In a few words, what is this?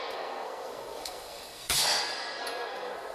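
pistol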